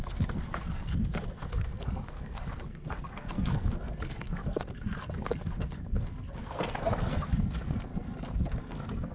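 Wind buffeting the microphone over water lapping against a small outrigger boat's hull and bamboo float, with scattered light clicks and knocks.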